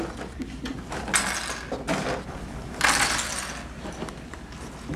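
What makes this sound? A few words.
food pouring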